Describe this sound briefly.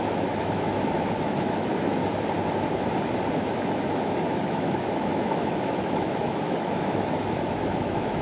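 The Mastallone river's water rushing steadily: an even, unbroken rush that is fullest in the lower-middle tones.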